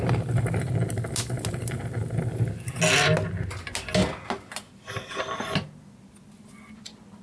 Opening Wood Stove 01
I just opened the door to a wood stove that had a fire burning in it.
crackling, burn, flames, fireplace, heat, spark, fire, flame, smoke, crackle, logs, combustion, burning, stove, sparks, open, hot